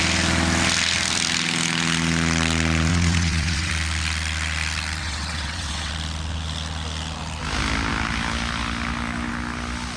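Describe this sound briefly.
Piper Super Cub light airplane's piston engine and propeller running at high power, a steady drone with propeller hiss.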